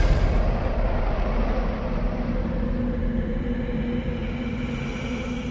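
Low, steady rumbling drone with a few faint held tones, slowly fading out after a loud hit.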